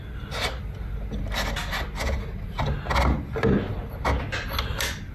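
Hands fitting a sprocket back onto a garage door opener's drive shaft: faint, scattered clicks and rubbing of the parts, with a few louder knocks a little past halfway.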